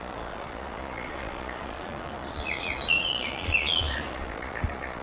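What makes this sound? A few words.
songbird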